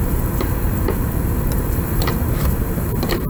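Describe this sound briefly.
Computer mouse clicking.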